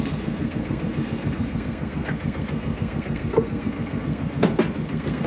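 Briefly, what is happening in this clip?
Fishing boat's engine running steadily with a fast even pulse, while water poured from a metal bucket splashes into a wicker longline basket to wet it. The bucket clanks sharply a few times.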